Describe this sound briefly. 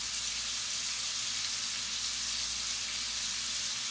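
Cubes of pork butt sizzling steadily as they brown in hog lard in a cast-iron pot on high heat. A metal spoon stirring the meat knocks and scrapes against the pot a couple of times.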